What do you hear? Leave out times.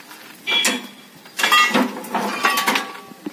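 Heavy rusty steel blades clinking and clanking against each other and the metal luggage rack as they are stacked by hand onto a motorcycle's rear carrier, in irregular strokes, some ringing briefly. Background voices chatter throughout.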